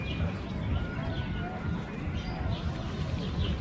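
Outdoor evening ambience of many small birds chirping and calling, short notes coming and going throughout, over a steady low rumble.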